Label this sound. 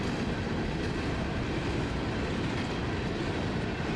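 freight train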